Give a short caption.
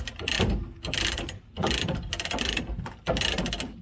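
Ratchet chain binder being cranked to tighten a tie-down chain.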